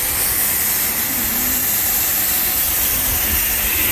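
Strong wind buffeting the microphone, a low uneven rumble over a steady hiss.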